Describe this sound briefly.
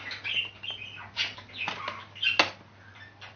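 Plastic Blu-ray cases and a loose disc being handled: a run of small clicks, taps and plastic creaks.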